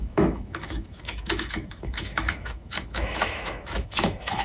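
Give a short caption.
Irregular light clicks and taps of metal parts being handled and worked by hand inside an opened Pfaff 1229 sewing machine.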